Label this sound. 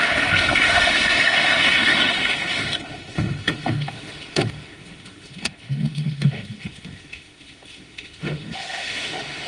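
pouring water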